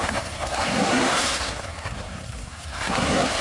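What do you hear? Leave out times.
Water splashing and sloshing in several bursts as people wade and feel with their hands through shallow canal water for fish in holes along the bank, over a steady low rumble.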